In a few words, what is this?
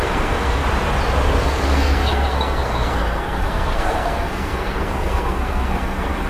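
rumble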